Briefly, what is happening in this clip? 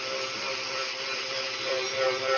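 Ryobi angle grinder fitted with an Arbortech carving wheel running with a steady whine while it cuts indents into the edge of a walnut board.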